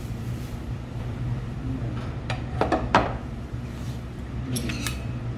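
Tableware knocking and clinking on a table as a plate and a metal noodle bowl are set down and moved, with a sharp clatter about three seconds in and lighter clinks near the end. A steady low hum runs underneath.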